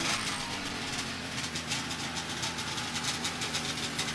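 Restored vintage Ski-Doo Blizzard 5500 snowmobile's two-stroke engine idling steadily just after start-up, an even purr.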